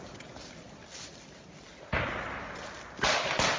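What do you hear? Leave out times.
Gunfire in woods.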